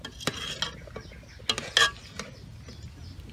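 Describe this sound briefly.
Metal ladle clinking against an aluminium pot and a ceramic bowl as soup is ladled out, with scattered sharp clinks and a few short splashing pours of broth. Birds chirp in the background.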